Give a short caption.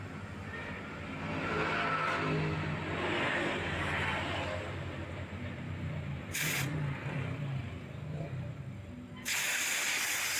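Pressurised LPG gas rushing out of a refrigerator's refrigerant pipe as the clogged evaporator is flushed to blow out trapped oil.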